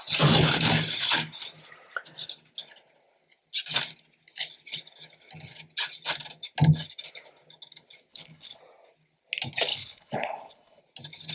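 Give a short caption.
Plastic 3D-printer filament and its tubing scraping and rustling as the filament is pushed by hand through the extruder into the tube.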